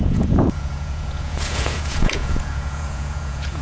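A golf iron striking the ball: one sharp click a little over two seconds in, with a brief ring after it. Before it, a low wind rumble on the microphone.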